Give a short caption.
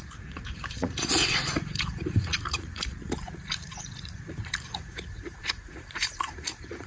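A person chewing and biting chicken leg curry with rice, eaten by hand: irregular wet mouth clicks and smacks, with a few longer noisy bursts of chewing.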